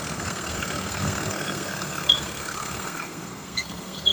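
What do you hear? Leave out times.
JCB 3DX backhoe loader's diesel engine running steadily.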